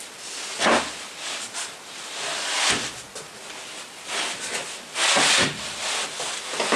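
A thin, flexible plywood subfloor sheet being bent and slid over a plywood floor: rubbing and scraping, with a sharp knock about half a second in and a longer, louder scrape near the middle, then a few light knocks.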